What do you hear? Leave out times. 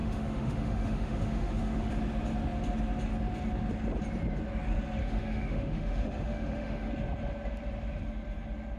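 British Rail Class 56 diesel locomotive 56302 running light engine.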